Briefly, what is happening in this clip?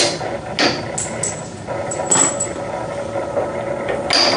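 A scatter of sharp clicks and taps from the parts of a motorcycle handlebar hand-control switch housing as it is handled and worked loose.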